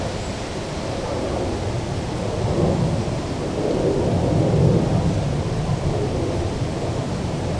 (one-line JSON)
{"title": "berlin wall of sound-near vivantes klinikum j.dickens160909", "latitude": "52.57", "longitude": "13.15", "altitude": "34", "timezone": "Europe/Berlin"}